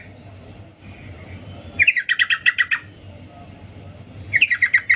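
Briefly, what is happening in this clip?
Female yellow-vented bulbul (trucukan) giving its 'cuk cuk' call to a male.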